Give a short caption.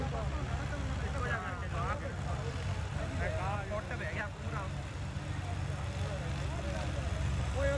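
Tractor diesel engines running with a steady deep rumble, with many voices of a crowd over it.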